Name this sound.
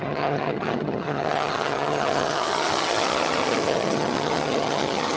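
race cars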